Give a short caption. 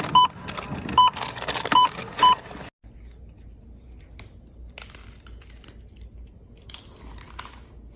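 A checkout barcode scanner beeps again and again as items are passed across it, amid clatter and rustling of packaging.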